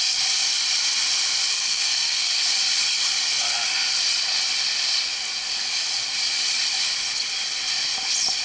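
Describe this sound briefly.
Steady hiss of water and spray rushing past a Buzz sailing dinghy's hull as it sails fast, gradually growing fainter, with a few light knocks.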